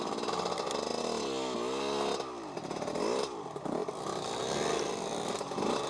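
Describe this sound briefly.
Enduro dirt bike engine revving up and down over and over.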